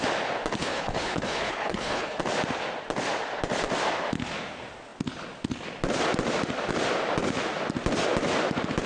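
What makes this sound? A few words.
firework cake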